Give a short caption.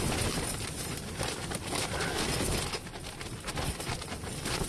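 Fabric of an ice-fishing tent flapping and rattling in a strong wind: an uneven run of flaps and knocks over a steady rush.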